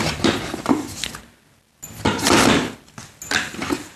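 Rustling and scraping of a smartphone and its cardboard box being handled as the phone is lifted out, in short bursts with a louder rustle a little past halfway.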